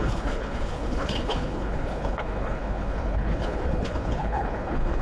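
Outdoor background with a steady low rumble and birds calling, with a few short sharp clicks.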